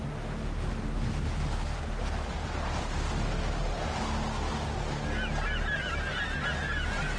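A steady low rumble like wind or rushing water. From about four and a half seconds in, a flock of birds calls over it with many short chirps.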